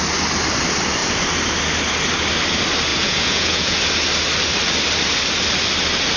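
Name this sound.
waterfall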